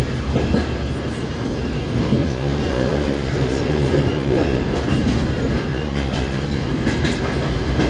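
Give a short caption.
DR1A diesel multiple unit running along the line, heard from inside the passenger carriage: a steady low rumble of the diesel drive and running gear.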